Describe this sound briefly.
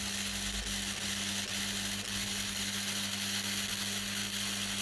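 Wire-feed welding arc on a 3D-printer-mounted welding torch, crackling and hissing steadily with a low buzz as it welds onto sheet steel.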